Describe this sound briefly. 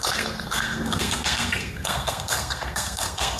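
Himalayan marmot chewing tangerine segments, making a fast, continuous run of small clicking and smacking chews.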